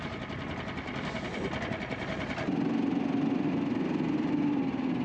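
Snow Dog motorized sled tug's small gasoline engine running with a fast, even pulse as it tows a sled over the ice; about two and a half seconds in the sound changes to a lower, steadier tone.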